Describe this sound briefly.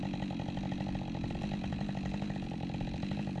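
Husqvarna 550 XP Mark II two-stroke chainsaw running at a steady engine speed.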